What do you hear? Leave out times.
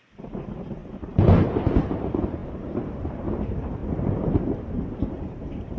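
Thunder rumbling in a rainstorm. The rumble dies away to a brief lull.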